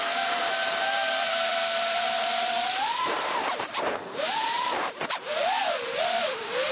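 FPV drone's electric motors and propellers whining over a steady rush of prop wash, heard from the onboard camera. Past the middle the pitch climbs, then the whine cuts out and drops sharply twice as the throttle is chopped. It comes back wavering up and down with the throttle.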